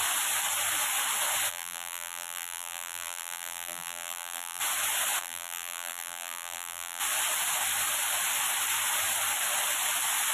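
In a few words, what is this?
rain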